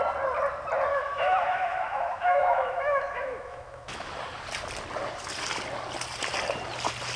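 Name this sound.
beagles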